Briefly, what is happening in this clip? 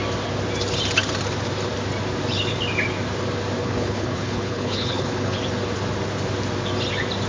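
House sparrows giving short, scattered chirps, a few at a time, over a steady low hum.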